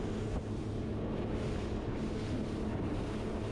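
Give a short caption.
Outboard motor of a small rigid inflatable boat running steadily at planing speed, a low steady engine tone under the rush of water and spray off the hull. Heavy wind buffets the microphone.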